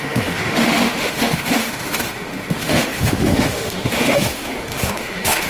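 Lumps of charcoal clinking and crunching in a steel grill box as a wooden stick rakes them over foil-wrapped potatoes, in irregular knocks and scrapes.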